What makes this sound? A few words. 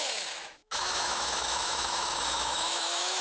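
chainsaw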